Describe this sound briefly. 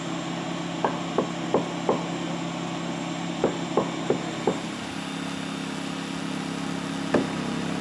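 Vacuum machine running steadily while it sucks hornets out of a nest in a tree through a hose.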